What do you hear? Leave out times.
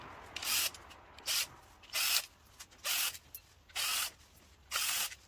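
Power driver with a 10 mm socket backing out the timing chain cover bolts.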